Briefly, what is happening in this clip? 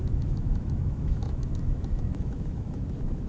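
Fishing reel clicking in a rapid, uneven run of fine ticks as a snagged line is worked against the tide, over a low rumble of wind on the microphone.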